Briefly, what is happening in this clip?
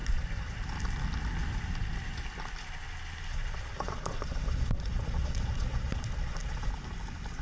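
Underwater ambience heard from a speargun-mounted camera: a steady fine crackling over a low rumble of moving water.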